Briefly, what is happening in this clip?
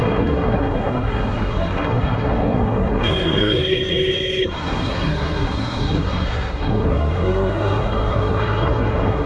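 Motorcycle riding noise, engine, wind and road together.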